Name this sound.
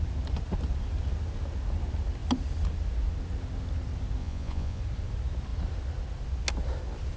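bird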